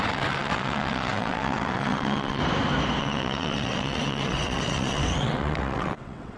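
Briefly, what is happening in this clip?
A motor vehicle driving past: a rush of road noise with a low engine hum and a high whine that rises slightly.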